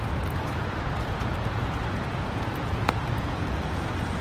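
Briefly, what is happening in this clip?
Steady low hum of city traffic under an even hiss of rain on wet pavement.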